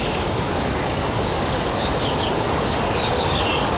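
A small wild bird calling in quick runs of short, high chirps with falling notes, over a steady low background hiss; the calls pause for about a second and resume about one and a half seconds in.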